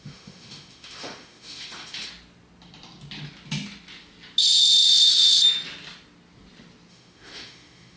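Fire-Lite ES-50X fire alarm panel's piezo buzzer sounding one shrill beep of about a second as the panel is powered up, cutting off sharply. Faint handling noises and a light knock come before it.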